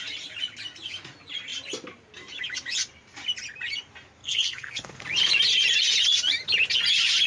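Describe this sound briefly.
A flock of budgerigars chattering: a dense, continuous mix of high chirps and warbles.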